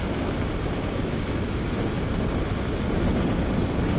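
Honda Grom motorcycle riding along: its 125 cc single-cylinder engine running steadily under a constant rushing noise of wind and road.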